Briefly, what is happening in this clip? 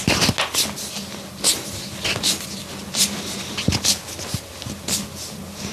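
Knuckles cracking close up on a clip-on lapel microphone: a string of sharp, irregular pops, some very loud.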